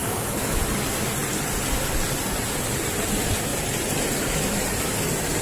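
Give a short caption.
Steady rushing hiss with a faint low hum that comes and goes.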